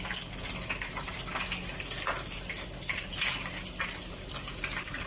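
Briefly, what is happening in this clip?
Breadcrumb-coated chicken deep-frying in hot oil in a pan: a steady sizzle with scattered small crackles.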